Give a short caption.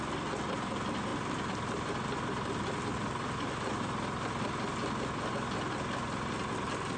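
Diesel engine driving a jaw crusher, running steadily under load while it crushes stone.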